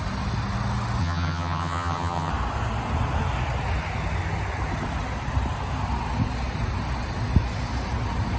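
Outdoor rumble, mostly wind buffeting the microphone, with a steady low hum underneath and a single light knock about seven and a half seconds in.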